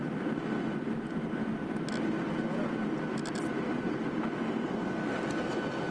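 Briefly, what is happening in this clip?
Steady cabin noise of a jet airliner in flight: the drone of the underwing turbofan engines and the rush of air, with a thin steady whine above it. A few faint clicks are heard.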